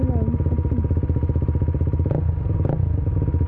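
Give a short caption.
Motorcycle engine running steadily at low revs while rolling slowly, an even pulsing beat.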